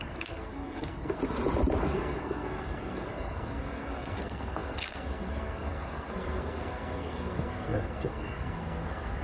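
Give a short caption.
Honeybees buzzing steadily around an open hive while frames of comb are lifted out. A few sharp wooden knocks and clicks from the frames being handled come through.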